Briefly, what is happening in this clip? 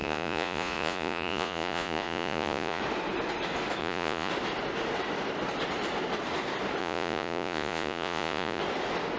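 New York City subway F train pulling out of an elevated station.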